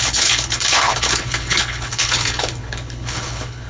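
Plastic wrapper of a trading card pack crinkling and tearing as it is opened by hand, in a run of short crackles that thin out over the second half.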